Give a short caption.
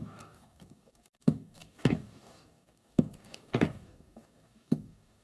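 A crimping tool working on the copper barrel of an Anderson 175 A connector.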